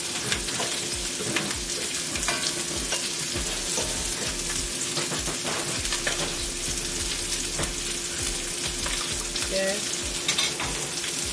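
Salmon fillets sizzling in hot oil in a cast iron pan, with a spatula scraping and tapping against the pan bottom as pieces of onion are scooped out.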